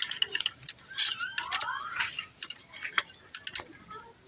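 Irregular sharp metal clicks and ticks as a wrench turns a threaded bush puller on a motorcycle swingarm pivot, drawing out the swingarm bush. A steady high-pitched hiss sits underneath.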